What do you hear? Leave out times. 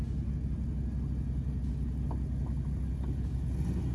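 Pickup truck engine running with a steady low rumble while the truck is driven.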